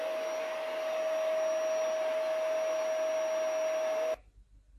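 A household appliance's electric motor running: a steady hum with a rush of air. It stops abruptly about four seconds in.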